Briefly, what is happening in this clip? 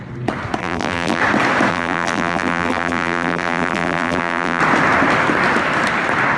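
Audience applauding.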